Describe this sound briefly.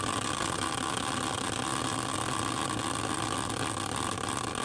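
Large caster wheel, used as a team wheel, spun hard by hand and whirring on its axle.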